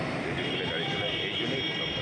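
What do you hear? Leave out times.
Steady street traffic noise with indistinct voices in the background.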